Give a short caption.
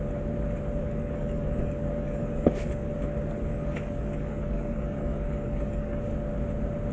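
A steady low hum with a faint constant higher tone, broken by a few sharp taps and knocks as wooden parts and tools are handled on a workbench.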